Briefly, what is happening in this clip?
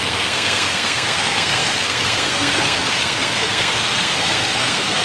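Heavy rain pouring steadily onto a paved street, a continuous loud hiss of water.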